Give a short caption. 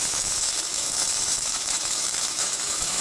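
Stick (MMA) welding arc from a twin electrode, two 2 mm rods burning together at about 160 A, laying a fillet weld on steel plate.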